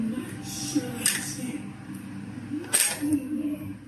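A person eating, biting into and chewing a piece of veggie-meat barbecue, with two sharp clicks: one about a second in and a louder one near three seconds.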